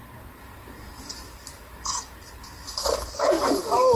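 Leopards snarling in a sudden loud outburst about three seconds in, after a quiet stretch with a few faint rustles.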